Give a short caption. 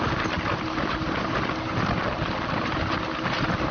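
Wind buffeting the microphone of a camera held out from a moving vehicle, a steady rush with gusty flutter over the vehicle's road noise.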